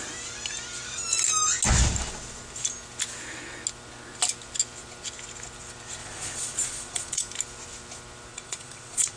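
Small metal clicks and ticks of needle-nose pliers and a die-cast carburetor body being handled while a tiny retainer is fitted onto the accelerator pump linkage, with a quick run of ticks and then one heavier knock about one and a half seconds in.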